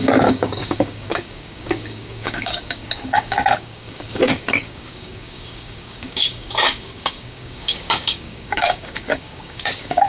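Pipe fittings for a ram pump (elbows, tees, reducers, pipe pieces) being handled and set against each other: a string of irregular clicks and knocks, a few with a brief ring.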